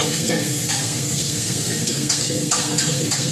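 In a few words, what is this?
frying pan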